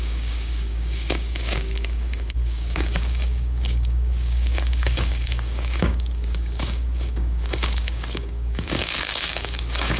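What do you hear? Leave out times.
Thick white slime studded with pink and blue beads being pressed with a fork and pulled apart by hand: sticky crackling and tearing with clusters of sharp crunchy pops, over a steady low hum.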